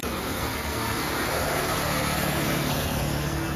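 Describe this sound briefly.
Quad ATV engines running and revving as the bikes drive through a shallow river, with water spraying from the wheels in surges.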